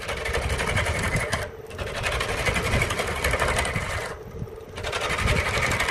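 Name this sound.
wood scraping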